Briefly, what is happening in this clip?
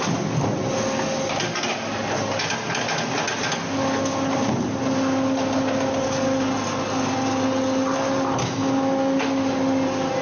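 Brokk 180 demolition robot working its grapple. Its hydraulic drive hums steadily, coming and going as the arm moves, over repeated knocks and clatter of rubble chunks being picked up and dropped into bins.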